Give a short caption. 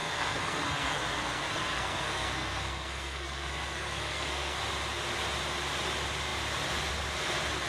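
JR Shikoku 2000 series diesel limited-express train pulling out and accelerating past at close range: a loud, steady mix of diesel engine drone and wheel-on-rail running noise.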